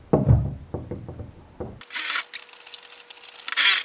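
Knocks from handling, then a cordless drill boring into the fibreglass-taped wooden edge of a small boat hull in two short bursts, about two seconds in and again near the end.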